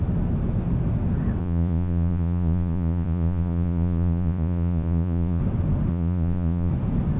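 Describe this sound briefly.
Steady low drone of engine and air noise inside an airliner cabin in flight.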